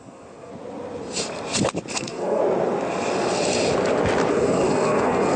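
A golf iron struck cleanly off the turf about one and a half seconds in: a single sharp click of solid contact. After it a steady rushing noise swells in and holds.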